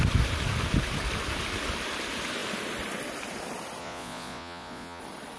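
Wind buffeting the microphone with irregular low thumps for the first two seconds or so, over a steady rushing hiss that slowly fades.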